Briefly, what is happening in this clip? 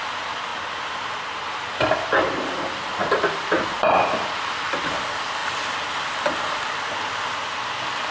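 Vegetables (broccoli, mushrooms, onion) sizzling in a hot skillet, a steady hiss.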